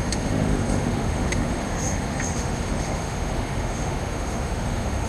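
Hummingbird hovering at a feeder: a steady low buzz of wings, likened to a bumblebee swarm, with several short, high chip notes scattered through.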